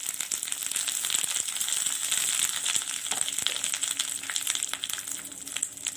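Fresh curry leaves sizzling in hot oil with mustard seeds and dried red chillies, the tempering (tadka) for coconut chutney. A loud hiss that begins as the leaves go in and slowly eases, with sharp crackles and pops more frequent near the end.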